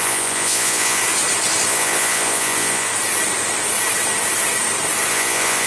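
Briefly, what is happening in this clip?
WashTec Combiwash rollover car wash at work: the spinning top brush and water spray on the car make a steady rushing noise, with a faint high steady whine from the machinery.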